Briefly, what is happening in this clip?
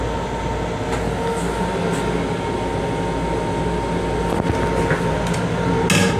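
Steady hum of a moving M7 electric train car heard from inside its restroom.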